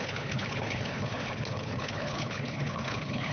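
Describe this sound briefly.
Battery-powered Corvette Power Wheels ride-on toy car driving along asphalt: a steady whirring and rumbling from its electric drive motors and hard plastic wheels rolling on the pavement.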